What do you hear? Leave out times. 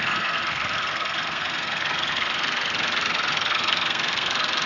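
Massey Ferguson 385 tractor's four-cylinder diesel engine idling steadily.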